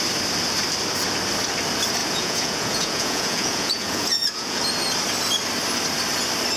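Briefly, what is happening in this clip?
Palm oil mill nut recovery machinery running: polishing drum and chain conveyors carrying fibre and nuts, a steady loud mechanical noise with a constant high-pitched hiss over it.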